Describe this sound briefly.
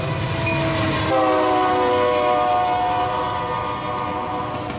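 Horn of lead locomotive UP 4471, an EMD SD70M, sounding a series of long blasts for the grade crossing as the train approaches, growing louder.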